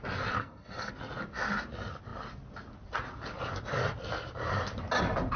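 A bulldog breathing hard and rasping through its nose in short, rapid pulls, about two a second, while it hangs with its jaws clamped on a spring pole, with one louder burst about five seconds in.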